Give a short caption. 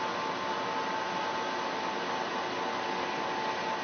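Blanchard #27-48 48-inch vertical-spindle rotary surface grinder running: a steady machine noise with one constant tone over it.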